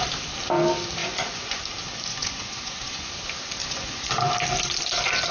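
Bacon frying in a cast iron Dutch oven, nearly done, with a steady crackling sizzle. A clink about half a second in, and knocks and scrapes of a utensil against the pot from about three and a half to five seconds in, as the bacon is lifted out.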